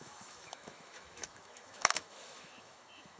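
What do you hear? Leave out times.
Hoofbeats of a young horse cantering on a sand arena: scattered soft strikes.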